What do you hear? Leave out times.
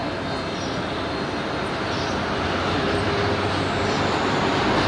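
Street traffic on a city avenue.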